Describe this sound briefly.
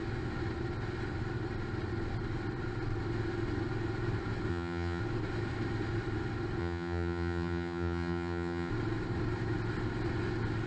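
Motorcycle engines running steadily at cruising speed, with a constant rush of wind and road noise and no change in pitch.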